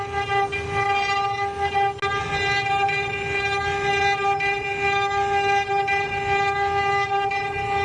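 CNC router spindle running at speed with a steady high whine while its carving bit cuts wood, over a low rumble of cutting. The sound dips briefly about two seconds in.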